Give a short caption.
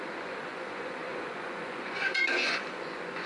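Long steel spoon clinking against a metal cooking pot of water as it is stirred.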